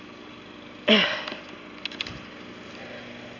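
A person's short, breathy vocal sound, falling in pitch, about a second in. A couple of faint clicks follow a second later, over a faint steady background.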